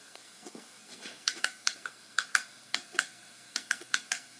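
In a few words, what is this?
computer keyboard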